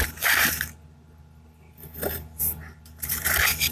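Three short bursts of scraping and rustling handling noise, one soon after the start, one around the middle and one near the end.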